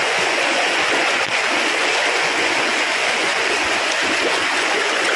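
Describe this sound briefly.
Steady rush of a fast-flowing river running over rocky rapids, with heavy rain falling on the water.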